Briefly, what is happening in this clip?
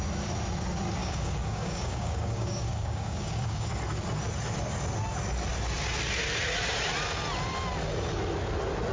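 The Mirage volcano show's eruption effects: a loud, deep rumble continues throughout.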